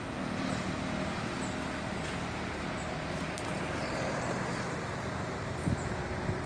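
Outdoor ambience of road traffic, a steady rumble and hiss, with faint high chirps repeating about once a second. A couple of low thumps come near the end.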